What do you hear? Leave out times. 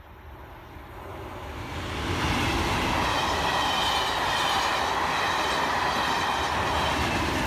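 Class 37 diesel-hauled passenger train passing.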